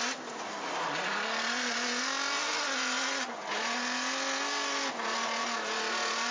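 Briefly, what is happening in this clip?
Twin-turbo Nissan 350Z (Z33) drift car's VQ V6 engine heard from inside the cabin during a drift run.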